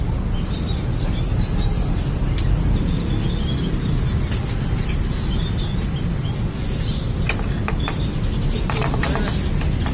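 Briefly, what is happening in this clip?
Small finches chirping now and then, short high calls over a steady low background rumble.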